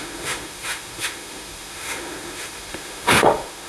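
A hand brushing wood shavings across a wooden workbench and the workpiece: a run of light scratchy strokes, then one louder, short rush of noise about three and a half seconds in.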